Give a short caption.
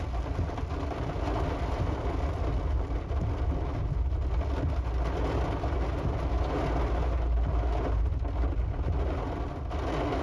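Thunderstorm with heavy rain and wind.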